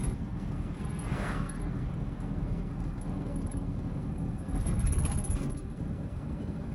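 Road noise heard inside a moving car's cabin: a steady low rumble of engine and tyres, with a few brief louder swells, the longest from about four and a half to five and a half seconds in.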